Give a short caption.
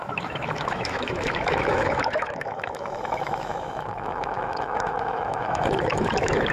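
Scuba diver breathing through a regulator underwater.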